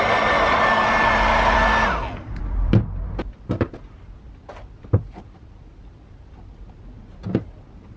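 Hot air gun blowing, a steady rushing fan noise with a whine in it. It is switched off about two seconds in and winds down quickly. Then come several sharp knocks and clicks of the angle grinder's plastic motor housing being handled and a wire pressed in with pliers.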